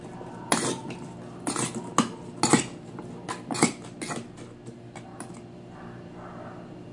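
A metal spoon clinking and scraping against a stainless steel bowl as diced raw fish is stirred: a quick, irregular run of clinks that stops about five and a half seconds in.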